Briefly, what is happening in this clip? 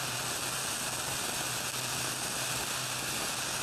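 Butane micro torch flame hissing steadily against blue cheese, which sizzles and bubbles as it melts.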